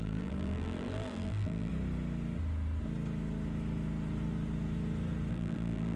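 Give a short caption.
Stage 6 big-turbo Polaris RZR Turbo side-by-side on E85, its turbocharged twin-cylinder engine revving hard in three pulls where the pitch climbs and falls, with launch control in use.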